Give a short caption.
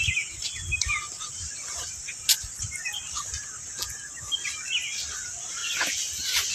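Outdoor ambience of small birds chirping over a steady high-pitched hiss. Two brief louder noisy bursts break in.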